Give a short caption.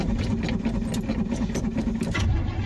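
1978 Chevrolet C10's 350 V8 being cranked over and over by its starter without starting, fuel not yet drawn up to the carburettor after months of sitting.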